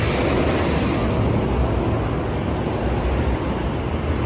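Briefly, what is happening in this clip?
Osaka Metro Yotsubashi Line subway train pulling out of the underground station. Its traction motors whine, rising in pitch as it accelerates, over a steady rumble of wheels on rails.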